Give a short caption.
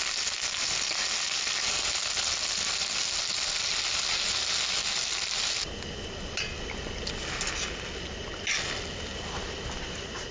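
Thin pork slices sizzling and frying in a cast-iron pot on a portable gas stove, stirred with tongs and a spatula, as a steady high hiss.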